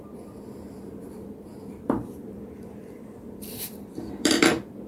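Graphite pencil scratching lightly on drawing paper over a steady low hum, then a sharp tap about two seconds in and a brief louder rustle near the end as the pencil is lifted off the sheet and set down on the desk.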